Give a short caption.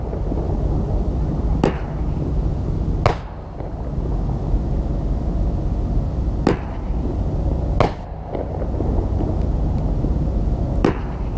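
Patriot 1 500-gram consumer fireworks cake by World Class Fireworks firing its aerial shots.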